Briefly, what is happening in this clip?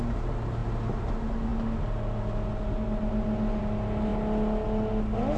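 Nissan Skyline R32 GT-R's RB26DETT twin-turbo straight-six heard from inside the cabin while cruising, its engine drone slowly rising and falling in pitch with road speed.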